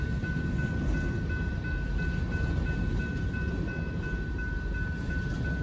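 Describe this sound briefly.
Union Pacific coal train's freight cars rolling past: a steady rumble of steel wheels on rail, with a steady high ringing tone above it.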